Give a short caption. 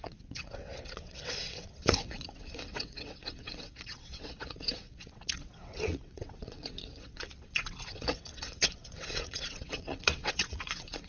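Close-miked chewing of chewy tapioca-starch meatballs (bakso aci).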